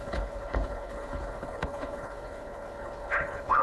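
A pause in the dialogue: a steady low hum runs throughout, with a few sharp clicks in the first couple of seconds. A short snatch of voice comes near the end.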